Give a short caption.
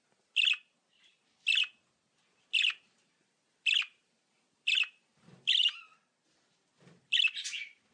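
Budgerigar calling: a short burst of chatter.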